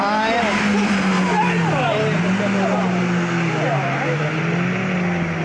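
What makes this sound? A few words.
race car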